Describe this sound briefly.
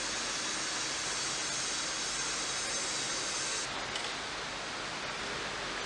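Steady ambient noise of a car assembly hall: an even hiss and hum of machinery and ventilation.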